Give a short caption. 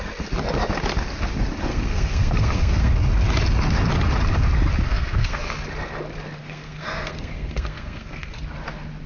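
Propain Tyee 29-inch enduro mountain bike running down a dirt bike-park trail: continuous tyre rumble and rattle over the ground.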